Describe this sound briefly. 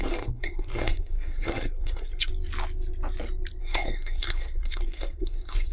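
Close-up crunching and chewing of milk-soaked chocolate cornflakes: a quick, irregular run of crisp crunches.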